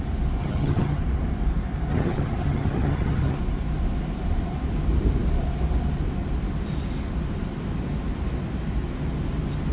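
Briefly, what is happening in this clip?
Steady rumble of steel wheels on rail heard from inside a Bombardier bilevel cab car of a Sounder commuter train running at speed.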